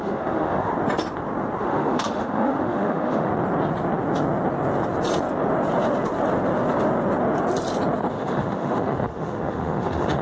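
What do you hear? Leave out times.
A steady rushing background noise.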